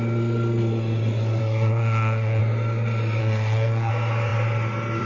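Kirby Generation 4 upright vacuum cleaner running steadily, its motor giving a strong low hum with a few steady higher tones above it. It sounds normal while running.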